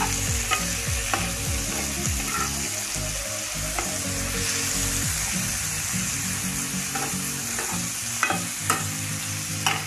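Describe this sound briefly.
Chopped onions and tomatoes sizzling in hot oil in a non-stick kadhai, stirred with a steel spatula that scrapes and clicks against the pan.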